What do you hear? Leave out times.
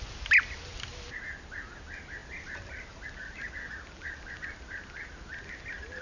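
European bee-eaters calling.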